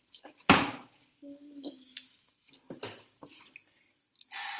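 Close-up eating noises from noodles in paper cups and metal forks: a sudden loud knock about a second in, then scattered small clicks. Near the end there is a short hissing intake of breath or noodles.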